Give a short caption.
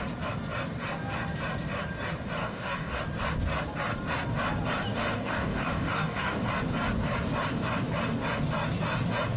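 Small amusement-park ride train styled as a steam locomotive approaching along its track, with a steady, even rhythmic beat that grows louder as it comes closer.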